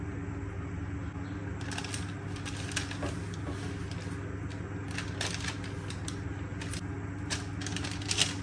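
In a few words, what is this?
spoon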